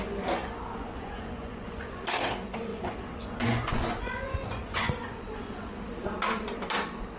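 Steel cookware clanking on a gas stovetop: pots, lids and a ladle knocked and shifted about, giving a scattered series of sharp metallic clinks and knocks, about eight in all.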